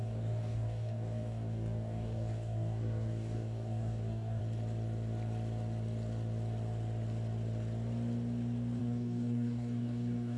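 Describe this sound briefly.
Boat outboard motor running at a steady cruising speed with the rush of the wake against the hull.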